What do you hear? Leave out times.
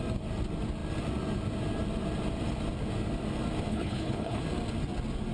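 Steyr-Puch Pinzgauer off-road vehicle driving fast over a rough gravel track, heard from inside the cab: loud, steady engine and drivetrain noise, with a couple of sharp knocks.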